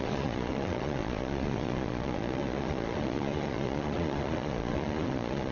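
Steady low rumbling background noise, with a brief soft click near the end.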